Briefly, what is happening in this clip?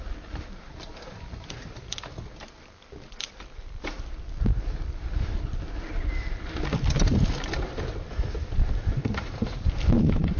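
Mountain bike ridden over a rough rocky trail and wooden north shore boardwalk on an on-board camera: wind buffeting the microphone in surges, with frequent rattles and knocks from the bike and tyres over the rough surface.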